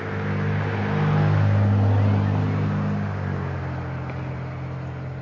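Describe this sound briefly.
A motor engine passing by.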